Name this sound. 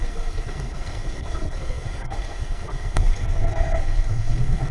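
water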